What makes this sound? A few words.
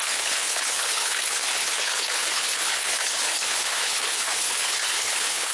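rain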